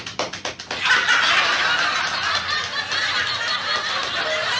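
Gloved hands slapping a foam-lathered head in a barbershop head-slap 'hair laundry' treatment: quick sharp slaps, several a second, for the first second, then a fast continuous wet patter of hands on the foam.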